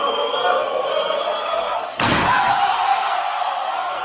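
A heavy slam about halfway through as wrestlers crash down from the top rope onto the ring mat, with the live crowd's noise swelling right after it. Crowd chatter fills the rest.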